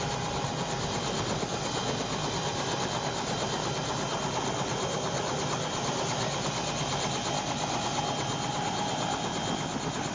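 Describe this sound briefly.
Helicopter running close by on the ground, its engine and rotor making a loud, even rush with a steady whine through it.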